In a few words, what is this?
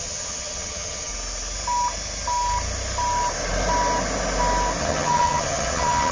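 wheel loader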